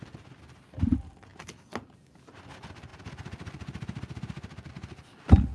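Large cardboard collectible box held upside down and shaken so its packed contents slide out: a quick, even rattle of packaging inside the box, with a dull thump about a second in and a louder thump near the end.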